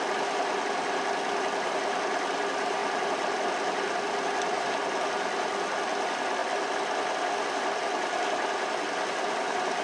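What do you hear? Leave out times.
Milling machine plunging a large shop-made two-flute 2-inch ball nose end mill straight into mild steel without a pilot hole.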